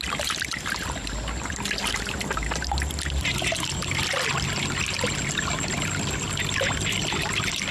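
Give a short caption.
Muddy water pouring from two pipes into a shallow pool, a steady run of splashing and trickling with many small, irregular splashes and drips.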